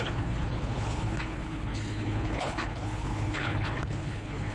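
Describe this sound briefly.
A vehicle engine idling steadily, with scattered short clicks and knocks over it.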